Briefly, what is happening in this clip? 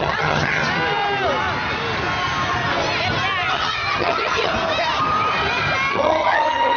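Gymnasium crowd cheering and shouting, many high-pitched voices yelling over one another.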